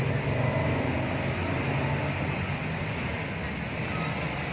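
Diesel engine of a large coach bus running at low speed as the bus moves slowly past, a steady low drone that eases slightly over the last few seconds.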